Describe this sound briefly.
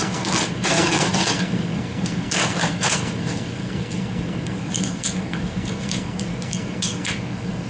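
Cardboard shipping box being opened by hand.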